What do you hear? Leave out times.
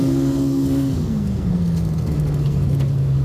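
Polaris RZR side-by-side's engine driving a rough dirt trail.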